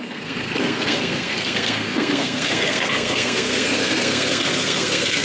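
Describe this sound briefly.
Tractor engine running steadily while it pulls a grain drill.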